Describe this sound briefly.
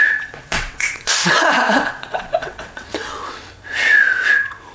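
Finger whistle blown by a beginner with two fingers in his mouth: shrill blasts near 2 kHz with breathy air around them.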